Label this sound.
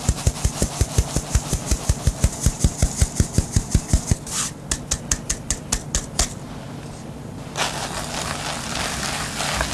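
sieve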